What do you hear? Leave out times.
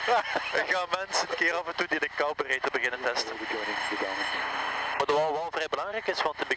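Voices talking over the headset intercom of a light aircraft in flight, with steady engine and cabin noise running underneath.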